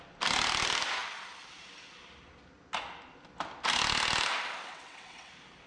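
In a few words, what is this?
impact wrench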